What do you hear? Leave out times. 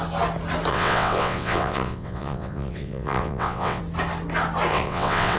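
Thick, warm custard cream pouring from a pot and flowing into an aluminium baking tray over biscuits: a soft, uneven wet noise that swells and fades.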